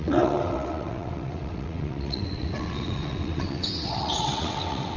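Badminton doubles rally on an indoor court: shoes squeaking briefly on the floor several times, and a sharp racket hit on the shuttlecock near four seconds in.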